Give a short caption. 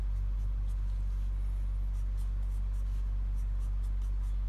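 Red felt-tip marker strokes scratching on paper while writing block letters, as faint short scratches, over a steady low electrical hum that is the loudest sound.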